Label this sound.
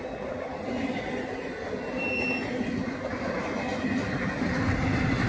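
freight train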